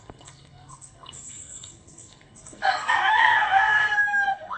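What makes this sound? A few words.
rooster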